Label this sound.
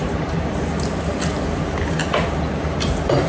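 utensils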